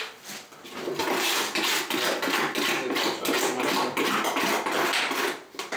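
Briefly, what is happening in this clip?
Repeated scraping and knocking as ready-mixed grout paste is scooped out of a bucket with a cup and loaded into the tube of a grout gun.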